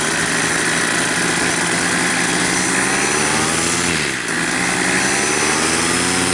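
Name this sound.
paramotor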